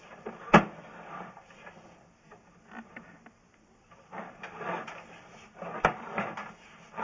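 Sewer inspection camera's push cable being fed down the line: irregular scraping and rustling, with sharp knocks about half a second in and again about five and a half seconds in.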